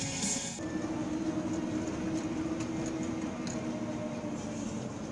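Steady engine and road drone inside a truck's cab at highway speed, with a low, even hum. It follows a brief pitched sound from the previous clip that cuts off abruptly about half a second in.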